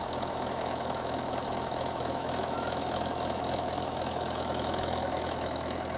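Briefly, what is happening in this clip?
Engine of a 1959 International BTD6 Drott crawler track loader running steadily while the machine pushes snow with its bucket.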